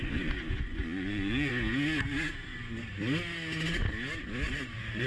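Husqvarna 125 two-stroke motocross bike's engine, heard from a camera on the bike while being ridden, revving up and easing off repeatedly. Its pitch climbs sharply at the start, wavers up and down, drops back about halfway, then climbs sharply again twice.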